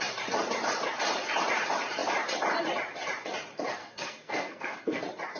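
An audience applauding, many hands clapping in a dense patter that thins out and fades near the end.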